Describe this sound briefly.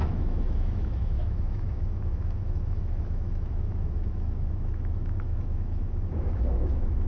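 A McKinna 65 motor yacht's inboard diesel engines running at low speed during close manoeuvring.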